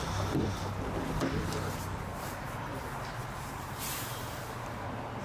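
Two sharp clicks about a second apart, typical of a Jaguar F-Pace's door handle and latch being worked to open the door, over a steady low hum, with a brief rustle about three and a half seconds in.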